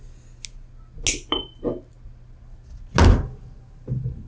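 Small flush cutters snipping a metal pin off a microswitch: a sharp snip about a second in with a brief high ring after it, a few small clicks, then a louder thunk about three seconds in.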